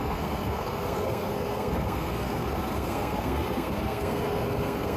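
John Deere 9770 STS combine running as it cuts wheat, a steady mechanical drone with a faint steady hum that steps up in loudness about a third of half a second in.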